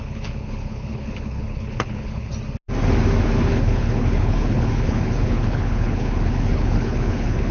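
Goods truck's engine running with a few light clicks, then, after an abrupt cut about two and a half seconds in, the louder steady drone of the truck driving, engine and road noise together.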